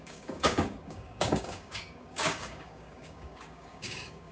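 Kitchen containers and seasoning bottles being handled and set down on the counter: three sharp knocks about a second apart, then a lighter one near the end.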